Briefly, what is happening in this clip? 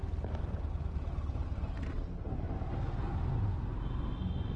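Motorcycle engine running while riding along a street, under a heavy low rumble of wind on the microphone.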